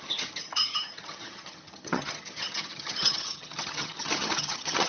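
Dry cereal pouring from a box into a bowl: a dense rattle of small pieces clattering against the bowl, with a single ringing clink about a second in.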